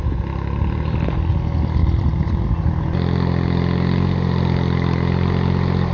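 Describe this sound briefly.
Mini tractor engine running steadily as it pulls a tined plough down a crop row, growing louder as it approaches.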